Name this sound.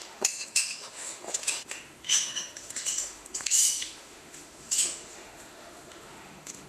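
spoon and bowl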